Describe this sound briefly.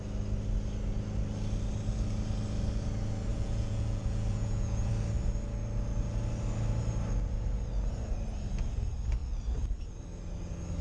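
Fiat Ducato motorhome's engine running hard at speed, heard from inside the cab with road noise, its pitch creeping slowly upward.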